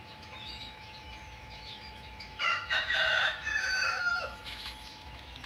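A rooster crowing once: a single crow of about two seconds that begins near the middle and trails off on a falling note.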